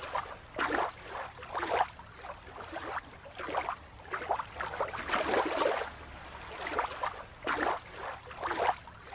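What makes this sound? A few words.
water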